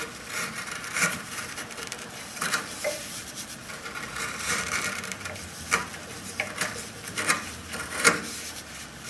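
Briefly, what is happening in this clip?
A sharp bench chisel paring thin shavings off a small block of wood by hand: a series of short, crisp slicing scrapes at an uneven pace.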